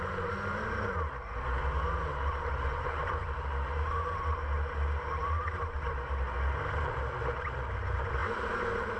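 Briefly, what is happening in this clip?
Blade 350QX quadcopter's electric motors and propellers whining steadily in flight, heard from the GoPro mounted on the drone, over a low rumble.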